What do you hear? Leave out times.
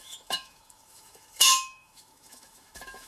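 Metal clinks and clicks of a valve spring compressor, valve springs and valves being worked into the valve chamber of a Briggs & Stratton model 11 engine block. The light ringing clinks come irregularly.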